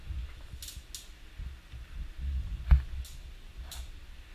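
Low rumbling handling noise from a camera being carried about, with a few light clicks and one sharp knock just under three seconds in.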